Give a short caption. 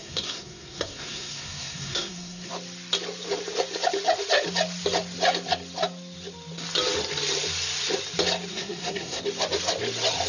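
Metal spatula scraping and knocking against a metal wok while wide rice noodles and chicken stir-fry and sizzle.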